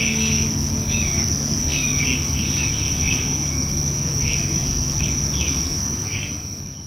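Outdoor summer ambience: a steady high insect trill with small birds chirping over it, fading out near the end.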